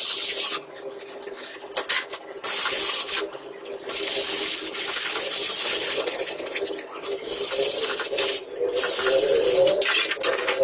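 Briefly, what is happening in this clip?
Rusty steel cleaver blade being hand-sanded with folded sandpaper.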